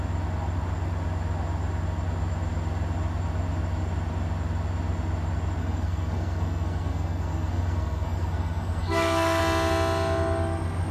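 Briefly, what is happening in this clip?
Diesel locomotive of a stopped Caltrain commuter train idling with a steady low rumble.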